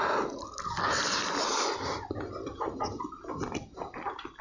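Close mouth sounds of eating rice by hand: wet chewing and lip smacks with many small clicks, and a couple of breathy hisses in the first two seconds.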